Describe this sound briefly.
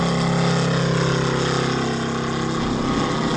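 Engine and propeller of a radio-controlled scale Let Z-37 Čmelák agricultural plane in flight, its note swelling and fading as it turns.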